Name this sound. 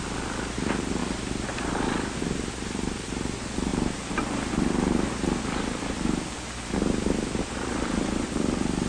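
cat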